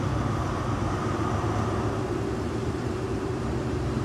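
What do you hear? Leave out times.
Class 43 HST power car diesel engine idling at the platform.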